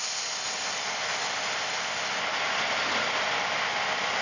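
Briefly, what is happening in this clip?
Track tamper machine's diesel engine and hydraulic system running steadily as it works its outrigger jacks.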